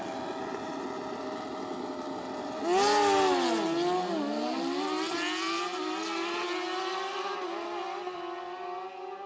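Two drag-racing motorcycles, one of them a BMW, held at high revs on the start line, then launching about two and a half seconds in with a sudden loud rise. The engine pitch dips at the launch, then climbs stepwise through the gears as the bikes pull away down the strip and fade.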